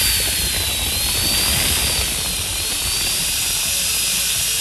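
Corded electric drill running with a carbide-tipped bimetal hole saw cutting into 2 mm stainless steel plate under only the drill's own weight: a steady motor whine whose pitch wavers slightly over a cutting hiss. It stops abruptly near the end.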